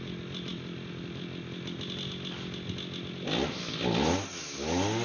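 Husqvarna backpack brush cutter engine running with a rough note, then revved up in short bursts about three and a half seconds in, the pitch climbing and dropping with each blip. This is a test run on a freshly fitted clutch and clutch drum; the owner calls the rough sound a typical weakness of Husqvarna engines.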